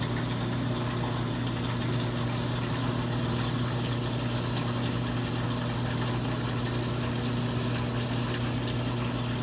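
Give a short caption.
Steady low hum of reef aquarium pumps, with a faint wash of circulating water.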